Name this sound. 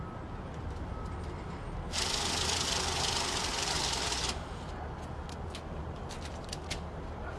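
money counter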